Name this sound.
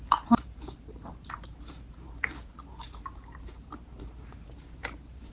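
chewing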